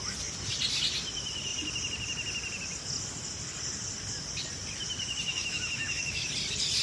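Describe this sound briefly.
Outdoor birdsong.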